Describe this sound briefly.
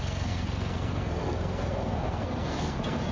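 Police motorcycle engine running as the bike rides past close by and away.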